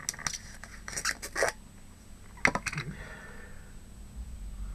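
Small hard objects clicking and clattering in a few quick clusters as craft supplies on a work table are rummaged through, then a low rumble of handling near the end.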